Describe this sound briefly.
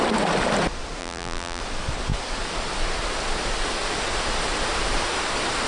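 Water of Thottikallu Falls rushing and splashing over boulders in a rocky stream, a steady noisy rush that changes suddenly a few times.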